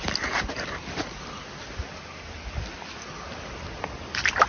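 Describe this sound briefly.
A motor vehicle passing on the road.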